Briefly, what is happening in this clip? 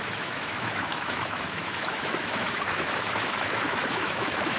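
Steady rushing, water-like noise.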